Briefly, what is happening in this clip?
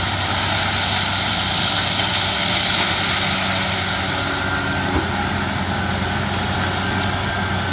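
Cat hydraulic excavator's diesel engine running steadily under working load, with a higher whine that wavers as the boom and bucket move.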